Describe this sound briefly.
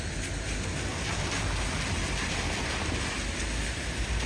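Outdoor street ambience: a steady rushing, hissing noise over a low rumble, with a few faint ticks.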